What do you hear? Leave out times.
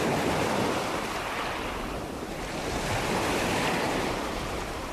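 Storm waves on the Black Sea breaking against a concrete seawall and sunbathing platforms.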